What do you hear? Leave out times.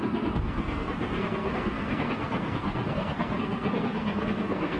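Steam train running along the line: a steady, unbroken noise of the locomotive and its coaches on the track.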